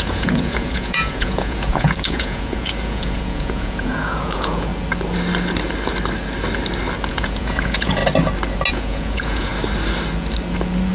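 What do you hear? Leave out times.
Chewing of fresh strawberries dipped in melted chocolate, with wet mouth sounds and scattered sharp clicks.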